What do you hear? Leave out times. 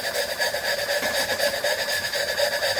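Jensen 20G model steam engine running steadily at speed, its exhaust beating rapidly through an Austin Demon chuff pot.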